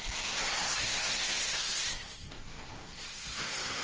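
Foil card-pack wrappers and trading cards rustling and crinkling as they are handled, for about two seconds, then fading to a fainter rustle.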